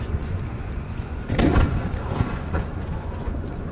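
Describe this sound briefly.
Aerial fireworks shells bursting. The echo of a big boom dies away.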